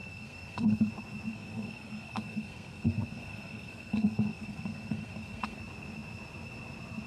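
A steady, high-pitched insect drone on a single tone, with a few short rustles and clicks scattered through it, the loudest about a second in and again around four seconds in.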